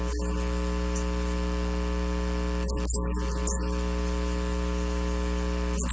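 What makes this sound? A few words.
mains hum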